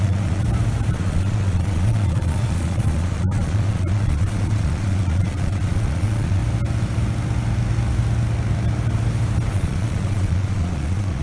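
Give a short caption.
Petrol-engine balloon inflator fan running steadily.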